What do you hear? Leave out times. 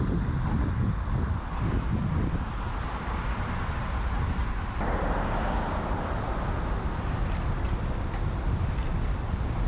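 Road traffic and wind noise picked up by a camera on a moving bicycle, steady and loud. It is cut into several clips.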